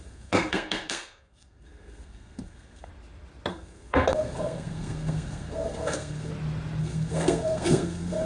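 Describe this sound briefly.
Plywood and tools being handled on a workbench: scattered knocks and clicks, faint scratchy marking strokes, and two loud sharp knocks.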